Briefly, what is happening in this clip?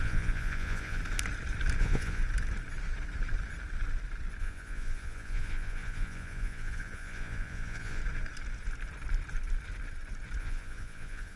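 Mountain bike rolling fast down a gravel trail: tyres on loose stones, with wind rumble on the handlebar microphone.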